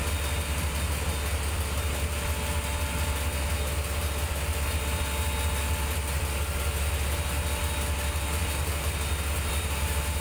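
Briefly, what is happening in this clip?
Small wooden motorboat's engine running steadily with a low, even drone.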